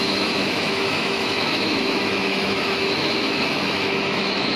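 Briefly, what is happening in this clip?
Steady, continuous machinery noise: an even rushing hum with a few faint steady tones in it, without distinct clicks or strokes.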